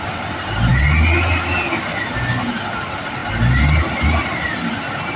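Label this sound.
reach stacker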